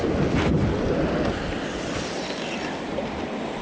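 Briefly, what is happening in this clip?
Steady rush of flowing river water.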